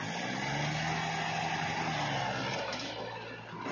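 Diesel engine of a Powertrac 434 DS Plus tractor working under load as it pulls a loaded mud trolley out through deep mud. The engine note climbs and holds for a moment, then falls back.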